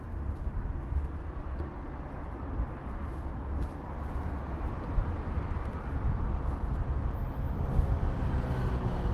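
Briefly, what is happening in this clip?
Street traffic with cars passing, heard while riding a bicycle, over a steady low rumble.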